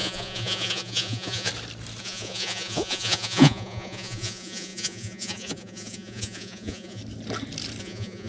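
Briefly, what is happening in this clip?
Dry twigs and brush being handled, snapped and stacked onto a small, just-lit campfire: scattered crackles, snaps and rustles.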